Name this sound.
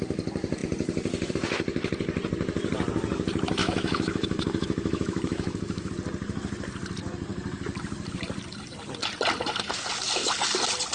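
engine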